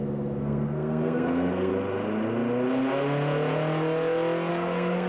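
Turbocharged Subaru EJ257 flat-four on a chassis dyno under full load, its revs climbing steadily from about a second in as it pulls through the rev range.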